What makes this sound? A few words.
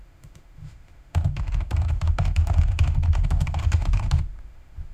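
keyboard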